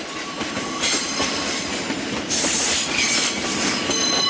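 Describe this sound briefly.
Freight tank wagons rolling slowly over curved track and points, wheels squealing with high, shifting tones and clicking over the rail joints.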